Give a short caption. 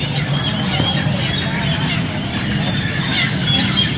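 A truckload of caged Rhode Island Red chickens calling together in a dense chorus of short, overlapping calls.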